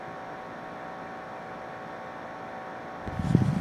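Steady hiss with a faint electrical hum. Near the end comes a short, low rumble from the camera being moved by hand.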